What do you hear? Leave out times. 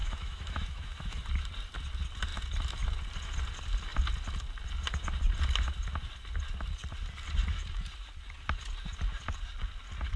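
Mountain bike descending a rough trail, heard from a GoPro on the bike or rider: a steady rumble of wind and ground with rapid, irregular clattering and knocking as the bike rattles over rocks.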